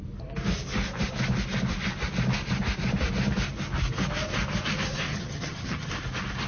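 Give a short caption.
Wooden-backed scrub brush scrubbing a lathered leather boot with a cleaning foam, in quick, scratchy back-and-forth strokes.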